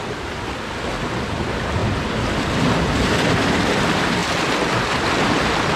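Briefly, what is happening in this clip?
Sea swell washing in on a rocky shore, rising and easing in slow surges, with a heavy swell running.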